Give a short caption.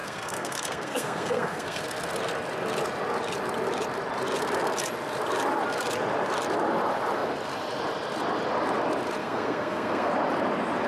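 Jet noise from a formation of Blue Impulse Kawasaki T-4 jet trainers making a low pass.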